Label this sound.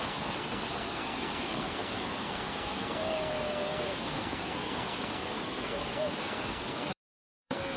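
river rapids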